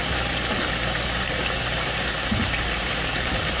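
Salmon croquettes frying in oil in a cast-iron skillet: a soft, steady sizzle and bubbling with small crackles. A faint thump about two and a half seconds in.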